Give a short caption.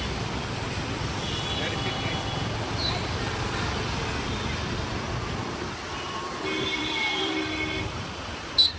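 Motorbike ride through dense city traffic: steady engine and road noise.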